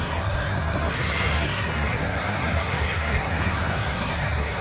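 Cordless electric pet hair clipper buzzing steadily as it is run through a long-haired cat's fur.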